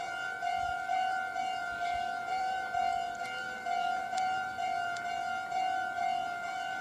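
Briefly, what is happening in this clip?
Japanese level-crossing warning bell ringing in an even, repeating two-tone pulse.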